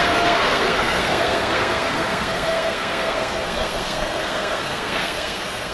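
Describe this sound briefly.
Twin jet engines of a Japan Airlines Boeing 777-200ER at takeoff thrust as the airliner rotates and lifts off: a steady jet rumble with a whining tone that slowly drops in pitch, the whole sound gradually fading as the aircraft climbs away.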